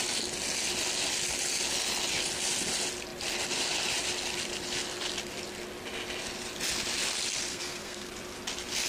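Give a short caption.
Tissue paper crinkling and rustling as it is unwrapped by hand, in a continuous run of irregular crackles.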